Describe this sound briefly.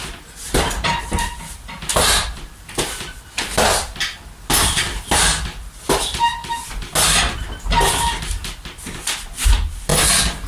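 Kicks and punches landing on a hanging heavy bag, each a sharp thud, coming singly or in quick flurries of two or three with short pauses between.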